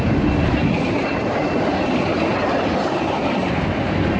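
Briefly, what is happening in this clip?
Canadian Pacific freight train's tank cars and autorack cars rolling past close by: a steady loud rumble of steel wheels on rail, with clicks as wheels cross rail joints and a thin high steady tone over it.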